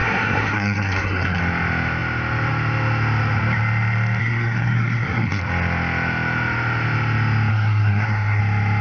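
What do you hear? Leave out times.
Suzuki SV 650's V-twin engine heard from on board while racing.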